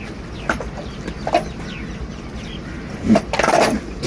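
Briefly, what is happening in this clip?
Short farmyard animal calls at intervals.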